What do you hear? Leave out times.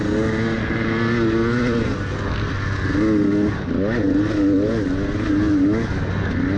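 Dirt bike engine under way, revving up and down as the throttle is worked along a tight, twisting trail.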